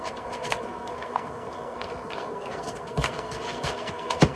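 Thick spackle being stirred in a clear bowl: soft squishing and small scraping clicks, with two dull knocks of the bowl or utensil on the table about three and four and a half seconds in.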